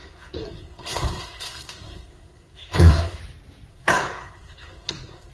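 Irregular knocks and clunks of hard objects being handled, about half a dozen, the loudest a little under three seconds in.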